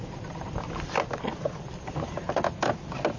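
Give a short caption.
Plastic clicks and knocks of a Yamaha Mio Sporty scooter's handlebar cover being worked loose and lifted off by hand: a string of about eight sharp, short knocks.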